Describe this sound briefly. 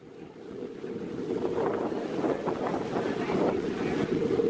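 Wind buffeting the microphone aboard a small boat under way on open water, with the rush of water beneath.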